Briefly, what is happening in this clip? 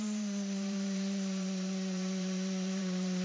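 Leopard LC250-30 4420kv brushless outrunner turning a 14x8 folding carbon propeller through a Reisenauer Micro 5:1 gearbox, spun up from standstill on a thrust stand.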